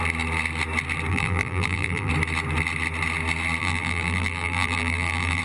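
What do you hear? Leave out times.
Tricopter's three electric motors and propellers buzzing steadily as it flies, heard from its onboard camera.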